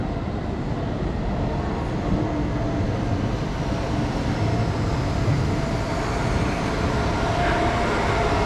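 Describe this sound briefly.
Brasília Metro electric train approaching, growing steadily louder: a rumble of wheels and running gear with a whine of several steady tones from its electric drive.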